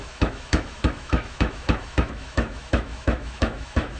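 A small mallet tapping a new bushing into the pivot of a UTV's front A-arm: a steady run of light taps, about three to four a second.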